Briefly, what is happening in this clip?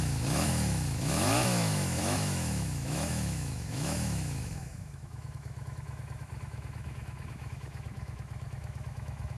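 Yamaha Drag Star 250's air-cooled V-twin, fitted with an aftermarket muffler, idling steadily.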